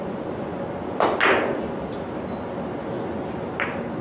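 Three-cushion carom billiards shot: two sharp clicks about a quarter-second apart, the cue tip striking the cue ball and then the cue ball striking another ball, the second the loudest with a short ring. Faint knocks follow as the balls run around the cushions, and one more ball click comes near the end.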